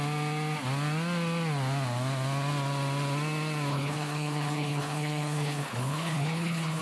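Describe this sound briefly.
Gasoline chainsaw running at full throttle as it cuts through the trunk of a large sono tree, its pitch sagging briefly a few times under load and recovering.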